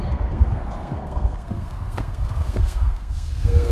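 Wind buffeting the microphone as a heavy, uneven rumble, with a few scattered knocks and a brief voice near the end.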